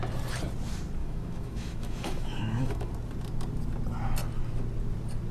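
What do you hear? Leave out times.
Scattered light clicks and knocks of metal parts being handled and fitted by hand: the Ryker handbrake's rear slave cylinder bracket being worked into place, over a steady low hum.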